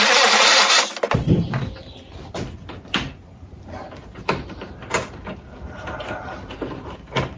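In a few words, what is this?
power tool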